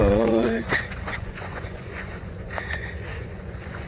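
A man's drawn-out call in the first second, over a deep thump of phone-handling noise, then low rustling and handling noise with a few faint clicks.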